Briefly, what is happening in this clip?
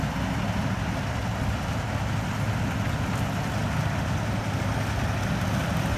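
New Holland combine harvester running steadily while harvesting sunflowers: a deep engine hum under the rushing noise of the header and threshing, growing slowly louder as it nears.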